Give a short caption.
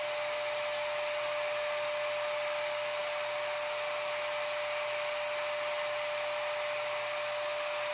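Earlex 5500 HVLP spray station's turbine running steadily with a constant whine while paint is sprayed through its gun.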